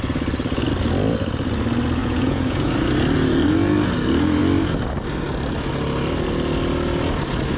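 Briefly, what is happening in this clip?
Dirt bike engine running under load on a trail ride, its pitch rising and falling with the throttle as the rider works up and down through the revs.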